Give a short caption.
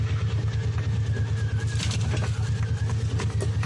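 John Deere Gator side-by-side engine running with a steady low drone while the vehicle drives slowly over a dirt trail.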